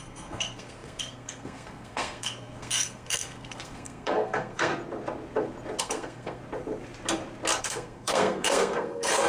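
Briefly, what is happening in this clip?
Hand tools working a small nut on a Kohler K-series engine.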